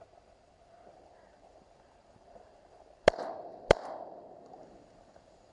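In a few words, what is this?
shotgun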